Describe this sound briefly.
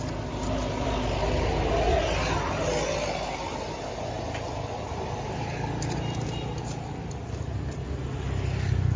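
A motor vehicle passing on the road.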